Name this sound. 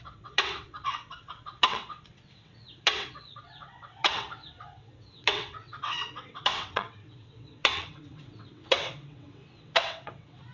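tool strike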